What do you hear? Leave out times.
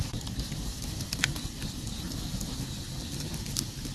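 Open wood fire crackling: scattered, irregular sharp pops and snaps over a low, steady rumble.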